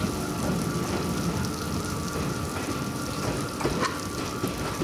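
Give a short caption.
Railway train-washing machine running: a steady hiss of water spray from the wash nozzles, with a faint machine whine, slowly dying down.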